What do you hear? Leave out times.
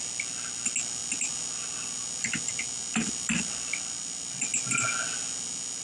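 Computer mouse and keyboard clicks while files are selected and renamed.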